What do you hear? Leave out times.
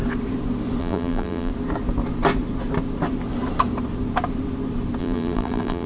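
Plastic model car parts being handled.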